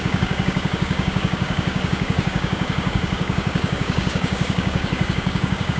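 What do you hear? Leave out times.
A small engine running steadily at idle.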